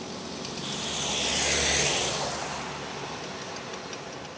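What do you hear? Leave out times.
Road traffic passing close by.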